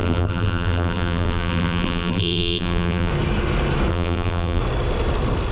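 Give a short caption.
Motorcycle riding at speed: steady loud engine and rushing wind and road noise.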